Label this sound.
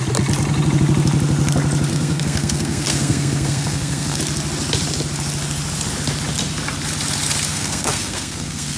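golf cart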